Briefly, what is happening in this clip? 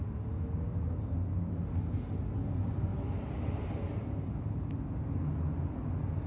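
Tram cabin noise as the tram pulls away from a stop and gets under way.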